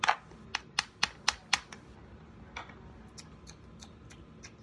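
Sharp clicks close to the microphone: a quick run of about six in under two seconds, then a few fainter ticks spread out later.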